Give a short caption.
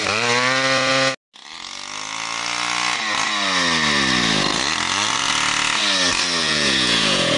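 Large MS070 two-stroke chainsaw running and cutting wood, its engine pitch rising and falling over and over as the throttle is opened and eased.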